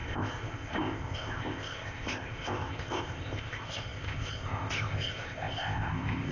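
A long metal spatula scraping and knocking against an iron karahi wok as meat is stirred, about two strokes a second at first and then more sparsely. A steady low engine hum runs underneath.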